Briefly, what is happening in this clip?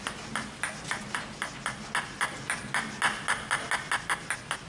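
A ping-pong ball bouncing on a wooden floor.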